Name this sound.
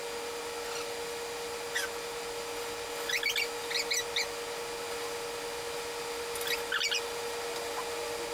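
dog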